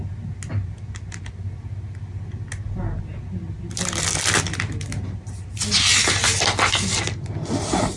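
Plastic bags of nail-art supplies crinkling as they are rummaged through, in two bursts about three and a half and five and a half seconds in, with a few faint clicks before.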